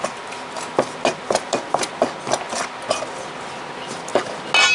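A metal utensil stirring batter in a stainless steel mixing bowl, a run of irregular clicks against the bowl. Near the end comes one louder, ringing clang as it strikes the bowl.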